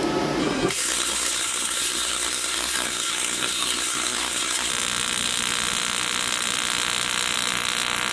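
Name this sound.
TIG welder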